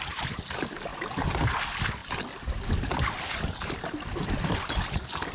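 Wind gusting on the microphone aboard a small fishing boat, with water sounds around the hull and a couple of sharp clicks about two and a half and four and a half seconds in.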